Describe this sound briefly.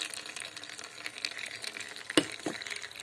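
Water trickling from an upside-down plastic bottle into a paper cup in a homemade bottle-and-cardboard water dispenser model, with faint voices in the background.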